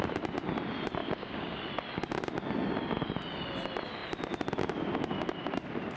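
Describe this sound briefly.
A fireworks display: a dense, continuous barrage of crackling and popping, with several whistles falling in pitch.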